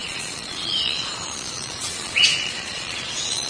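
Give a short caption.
Birds chirping outdoors: short, scattered calls and gliding whistles over a faint, steady background.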